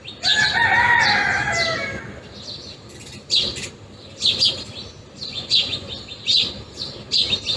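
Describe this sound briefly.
A flock of Eurasian tree sparrows chirping densely and continuously while feeding.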